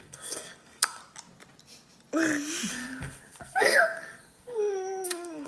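A young girl's wordless cries at an intensely sour candy: a short strained sound a little past two seconds, a high squeal about four seconds in, then a long cry that falls in pitch, mixed with laughter.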